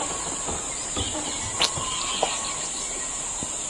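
Forest ambience: a steady high-pitched insect drone with faint bird chirps. There are two short sharp clicks near the middle, the first the loudest sound.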